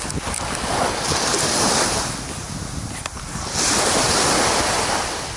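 Waves washing in on a beach in swells every couple of seconds, with wind rumbling on the microphone.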